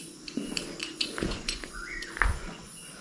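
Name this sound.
footsteps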